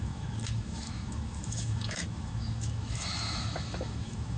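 A few faint metallic clicks of circlip pliers working the spring clip on a fuel-filter hose, the sharpest about two seconds in, over a low steady hum.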